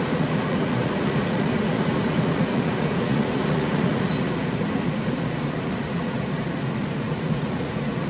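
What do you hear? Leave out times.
Silverline Comet island range hood's extractor fan running with a steady airy rush and faint hum.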